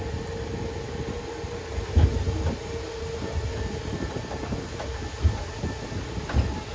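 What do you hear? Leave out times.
Open boardwalk tram car rolling along, heard from a seat on board: a steady motor hum over a low rumble, with irregular thumps as the wheels roll over the wooden boardwalk planks.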